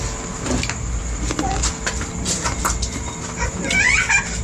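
Spoons and hands clicking against plates and bowls during a meal, with a short wavering animal call about four seconds in.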